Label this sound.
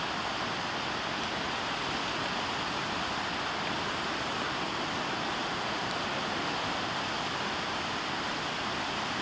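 river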